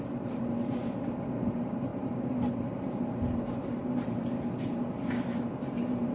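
Steady low hum of a running appliance with a few faint light ticks: kitchen room tone.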